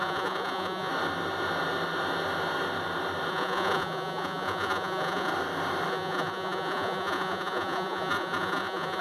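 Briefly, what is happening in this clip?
Ship's crane motor running steadily: a loud mechanical hum with several constant whining tones.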